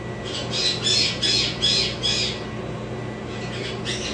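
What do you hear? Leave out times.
Short, harsh parrot squawks in two runs of about five.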